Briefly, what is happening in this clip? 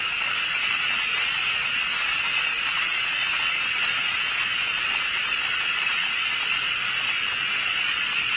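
Steady, even background hiss, strongest in a high band; no distinct events.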